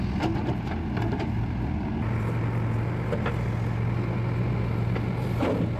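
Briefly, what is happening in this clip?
Diesel engines of a Swaraj 843 XM tractor and a JCB 3DX backhoe loader running steadily, the engine note changing abruptly at several cuts.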